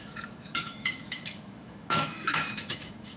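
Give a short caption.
Miniature stainless steel toy pots, lids and utensils clinking and knocking together as they are handled: irregular sharp metallic clinks with short ringing.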